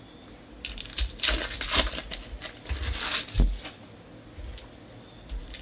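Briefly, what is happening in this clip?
Shiny foil wrapper of a Contenders basketball card pack crinkling and tearing as it is pulled open by hand, in irregular bursts with soft knocks of handling between.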